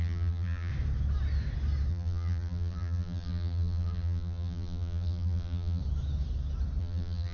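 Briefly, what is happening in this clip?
A crow cawing.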